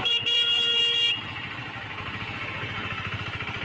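A vehicle horn sounds, a short toot and then a held blast of about a second. Under it and after it a motorcycle engine runs as the bike rides through floodwater.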